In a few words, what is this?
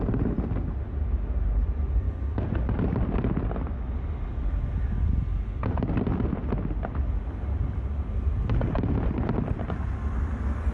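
fireworks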